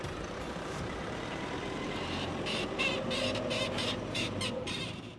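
Nissan Navara pickup driving slowly away along a forest track, its engine running steadily with a string of sharp crackles in the middle. The sound fades out just before the end.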